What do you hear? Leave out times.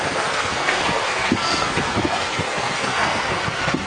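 Ocean water washing and lapping along a rocky shore, with wind buffeting the microphone, as a steady noise.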